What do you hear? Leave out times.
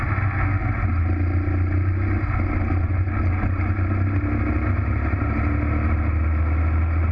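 Racing kart engine running hard close to the microphone, loud and steady, its pitch shifting a little with throttle through the corners.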